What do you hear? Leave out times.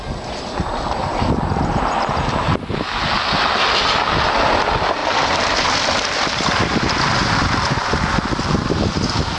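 Outdoor ambience dominated by wind buffeting the microphone in gusts.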